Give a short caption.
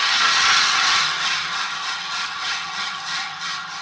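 Drum-kit cymbals.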